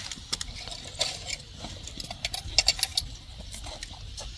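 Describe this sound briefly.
Scattered light clinks and taps of spoons and forks on plates as people eat, irregular and uneven, over a steady low rumble.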